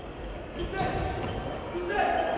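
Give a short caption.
Handball match play in a large, echoing sports hall: the ball bouncing on the wooden floor, sharp footstep and shoe noises, and players' and spectators' shouts coming in bursts.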